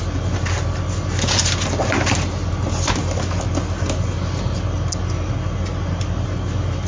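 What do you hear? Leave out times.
Glossy magazine page being turned by hand.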